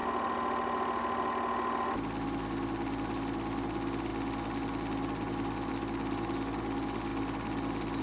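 8mm film projectors running, their motors whirring with the rapid, even clatter of the film-advance mechanism. First a Bell & Howell standard 8mm silent projector, then, after an abrupt change about two seconds in, a Eumig Mark M Super 8 silent projector with a lower, steadier hum.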